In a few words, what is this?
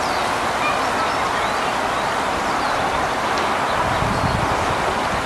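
bird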